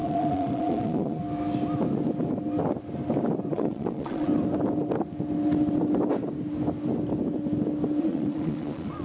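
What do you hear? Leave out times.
Electric guitar, a Fender Telecaster through a small Fender Champ tube amp, played as free improvisation: long held, droning notes over a rough, gritty texture.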